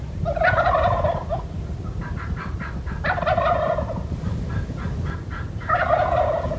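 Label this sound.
turkey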